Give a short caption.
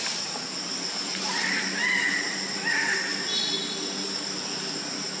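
Steady chorus of forest insects: a continuous high-pitched buzz at two pitches.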